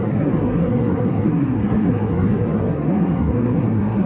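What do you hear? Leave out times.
Airbus A320 cabin noise from a window seat: the steady drone of the jet engines and rushing air, with a steady hum on top.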